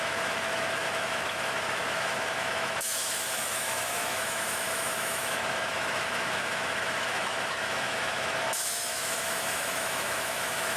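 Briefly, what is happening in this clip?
Track tamper machine's diesel engine and hydraulics running steadily at a stand, with a steady whine.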